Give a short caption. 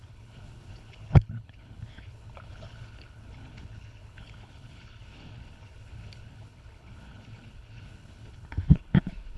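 Sea water lapping and gurgling against a plastic sit-on-top kayak over a steady low rumble, broken by a few sharp knocks.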